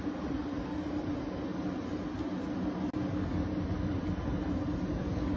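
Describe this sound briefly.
Steady machine hum with a constant low tone from the parked Airbus BelugaST and its ground equipment while the aircraft's upper nose cargo door opens.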